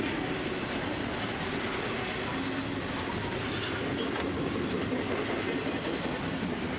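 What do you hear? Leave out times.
Freight train cars rolling steadily past at a grade crossing, wheels clattering over the rail joints, with a few sharp metallic clanks.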